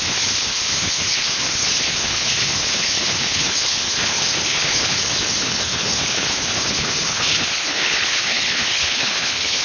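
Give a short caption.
Vapor blast gun spraying a water-and-abrasive slurry onto a metal table, a loud, steady hiss.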